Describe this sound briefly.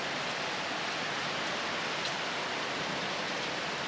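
Heavy rain pouring down in a storm: a steady, dense hiss of downpour that holds at the same level throughout.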